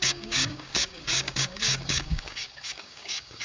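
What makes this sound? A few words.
knocking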